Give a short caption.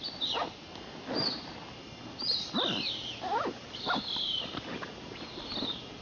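Pohnpei flying fox calling.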